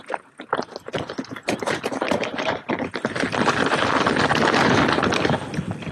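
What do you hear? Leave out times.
Enduro mountain bike rolling over a rocky trail.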